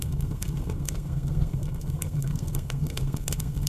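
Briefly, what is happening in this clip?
Open fire crackling, with many sharp, irregular pops and snaps over a steady low rumble.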